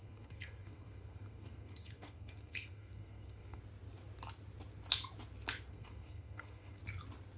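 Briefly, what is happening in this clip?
Chewing of soft steamed veg momos, heard as wet mouth clicks and smacks at irregular intervals, with a faint low hum underneath.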